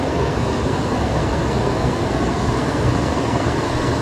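Steady rushing of river water, an even noise that does not change.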